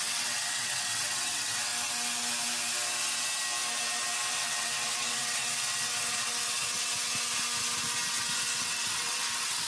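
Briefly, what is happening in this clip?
Festool track saw running and ripping along its guide rail to cut a straight edge on a long cherry board, a steady motor whine mixed with blade-cutting noise.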